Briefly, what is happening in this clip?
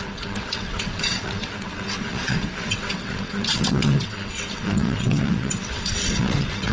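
Metal spoon and fork clinking now and then against a ceramic rice bowl and plates at a meal, over a low steady hum.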